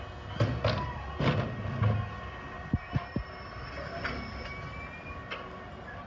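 Electric side-loading garbage truck emptying a wheelie bin with its automated arm: a series of clunks and knocks as the bin is shaken out and lowered back to the kerb, followed by a faint rising whine from the electric drive as the truck moves off.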